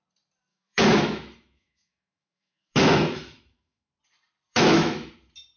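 Sledgehammer striking an old cast iron bathtub three times, about two seconds apart, each loud blow dying away over about half a second, with a small knock just after the third. The tub is being smashed into pieces so it can be removed.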